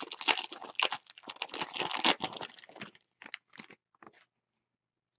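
Foil wrapper of a trading-card pack being torn open and crinkled by hand: a dense crackling run for about three seconds, then a few brief rustles as the cards come free.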